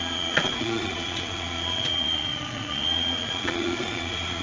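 Electric meat slicer running with a steady whine while slicing thick-cut smoked bacon, with a few clicks.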